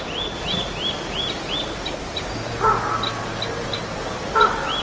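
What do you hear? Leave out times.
Rushing woodland stream over rocks, with a small bird repeatedly singing short runs of quick high notes and a few lower, harsher calls from another bird.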